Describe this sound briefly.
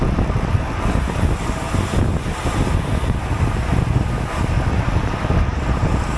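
Steady wind noise buffeting a GoPro's microphone on a racing bicycle, with road and tyre noise beneath.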